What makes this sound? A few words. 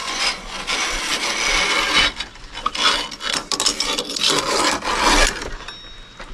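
rubbing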